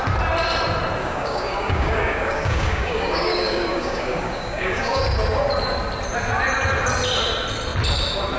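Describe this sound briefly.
A basketball bouncing on a hardwood gym floor, a dozen or so single thuds at uneven intervals, under indistinct voices echoing in a large sports hall.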